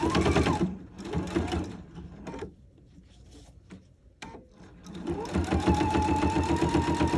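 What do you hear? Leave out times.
Electric sewing machine stitching binding onto a knit dress through a binder attachment.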